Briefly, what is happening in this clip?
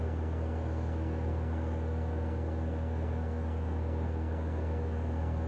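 Cessna 172's single piston engine and propeller running at a steady speed: a loud, even low drone.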